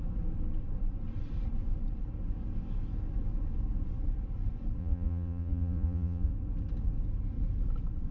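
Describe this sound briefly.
A 2005 Jaguar S-Type's 3.0 V6 engine and tyres driving at a steady pace, a low, even rumble.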